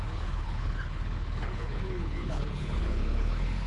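Vehicle engine idling with a steady low rumble that swells louder near the end, under faint background voices.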